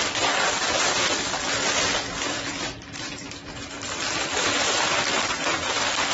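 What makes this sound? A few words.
plastic bag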